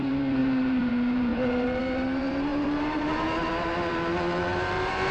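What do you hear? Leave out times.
Racing superbike engine at high revs heard from a camera mounted on the bike, its pitch climbing and falling as the rider accelerates, shifts and brakes around the track, with brief dips at the gear changes.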